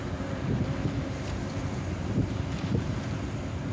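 Wind buffeting the microphone over the steady wash of a choppy sea.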